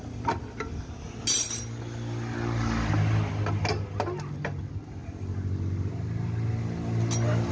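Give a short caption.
A motorbike engine running nearby, its hum swelling and fading several times, with a few sharp metal clinks and knocks from hand tools as the scooter's CVT cover is unbolted with a T-handle socket wrench and lifted off.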